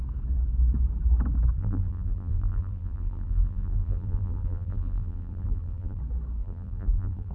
Galeliai, Lithuania, wind and singing tree
Very strong wind. Contact microphones on a "singing" tree